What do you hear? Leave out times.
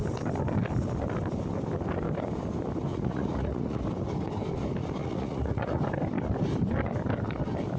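DEMU passenger train running at speed, heard from its open doorway.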